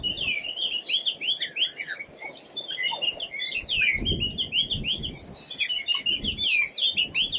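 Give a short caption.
A dense chorus of small birds chirping, many short calls overlapping without a break, with a few low rumbles underneath.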